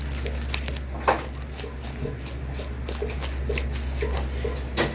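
Sticky slime being handled and pulled apart by hand, giving a few sharp clicks and pops, the loudest about a second in and again near the end, over a steady low hum.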